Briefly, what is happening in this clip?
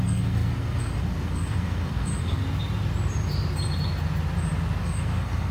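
Steady low hum.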